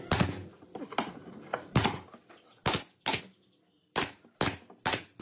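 Brad nailer firing about ten times in quick, uneven succession, each shot a sharp crack as a brad is driven into the pine corner joint.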